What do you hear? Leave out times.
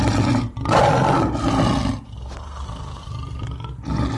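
A run of animal sounds.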